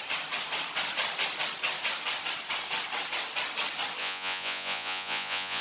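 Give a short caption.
Narrow-gauge steam locomotive working steadily.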